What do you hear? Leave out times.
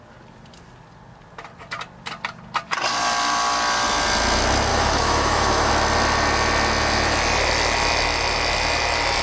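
A few clicks.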